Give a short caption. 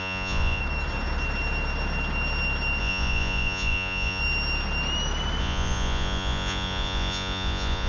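Caterpillar D8H crawler bulldozer moving under its own power.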